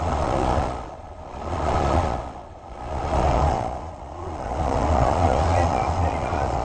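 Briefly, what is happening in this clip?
Playback of a city soundscape: indistinct voices over a low, steady hum of urban noise, swelling and fading several times. The swells are the installation's sound responding to hands pressed into its stretchy surface.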